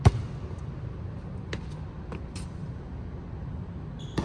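A basketball bounces once on the hardwood court, a single sharp thud just after the start, over a steady low hum of the hall. A few faint clicks follow, then a louder thud near the end.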